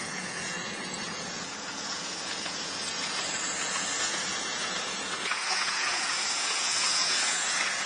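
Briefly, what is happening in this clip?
Electric model train running on the layout's track, heard close up: a steady whirring hiss of the motor and wheels rolling on the rails.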